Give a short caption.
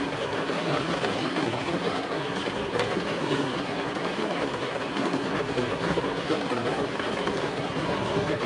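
Heavy rain beating steadily on the roof of a car, heard from inside the cab.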